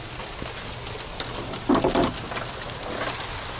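Hailstones pattering down, a light scatter of small ticks, with one brief louder sound about one and a half seconds in.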